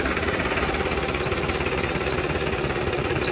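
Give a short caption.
Farmtrac 45 tractor's three-cylinder diesel engine running at a steady speed while powering a spray machine. It does not hunt: the engine note holds even, with no rise and fall in speed.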